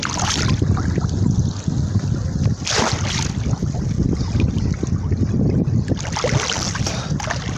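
Water splashing and sloshing right at the microphone as a swimmer moves through river water with the phone held at the surface, over a steady rumble of wind on the microphone. A louder splash comes about three seconds in and another near the end.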